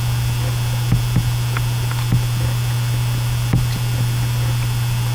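Steady low electrical mains hum picked up on a computer webcam recording, with about seven short, sharp clicks scattered through it, the loudest about three and a half seconds in.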